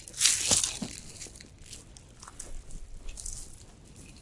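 A tangled bundle of Christmas string lights being handled and worked apart, the strands rustling and crinkling with small clicks, in two bursts and fading near the end.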